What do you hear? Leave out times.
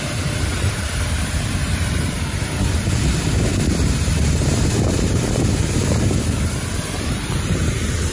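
Mechanical street sweeper running, its engine going steadily while its rotating brooms scrub grit off milled asphalt, as a steady noisy rumble.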